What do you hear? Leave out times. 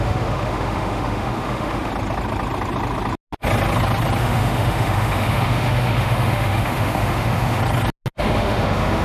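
Scania G450 truck's 13-litre inline-six diesel idling steadily, heard close to the chassis.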